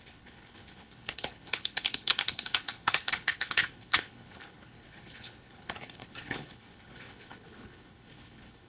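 Clear plastic protective film on a phone case crackling as it is pressed and peeled off: a quick run of sharp crinkly clicks for about three seconds, then a few softer ones.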